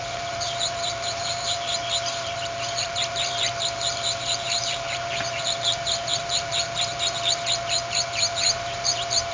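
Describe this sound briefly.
Nestling songbirds begging for food at the nest: a fast, continuous stream of short, high, thin cheeps that comes in runs with brief lulls.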